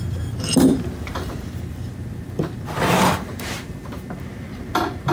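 A thin blade scraping in the seam of a plaster mold block in a few short strokes, the longest about three seconds in. A sharp knock about a second in is the loudest sound.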